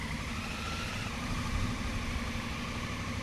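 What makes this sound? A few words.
motorcycle engine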